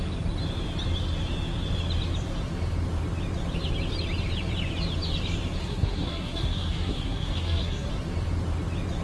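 Outdoor ambience: birds chirping and trilling in short spells that come and go, over a steady low hum.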